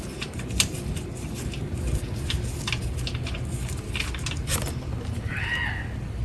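Small clicks and ticks of a steel oil drain plug being spun out of a Honda Helix scooter's engine case by gloved fingers, with a last sharper click about four and a half seconds in as the plug comes free. A brief chirp follows about a second later, over a low steady rumble.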